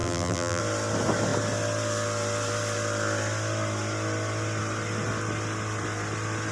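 A small passenger boat's engine drones steadily at cruising speed, with water rushing past the hull.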